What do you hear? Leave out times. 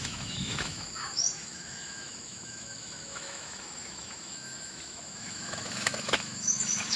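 Rural outdoor ambience: insects droning steadily at two high pitches.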